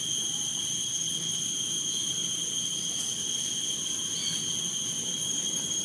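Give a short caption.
Steady, high-pitched insect drone, a constant whine with overtones that does not let up, over a low background rumble.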